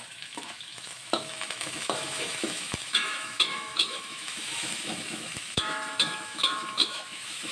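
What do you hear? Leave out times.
Sliced onion frying in hot oil in a metal wok.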